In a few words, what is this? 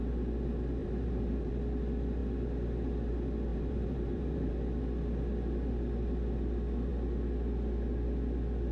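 exhaust fan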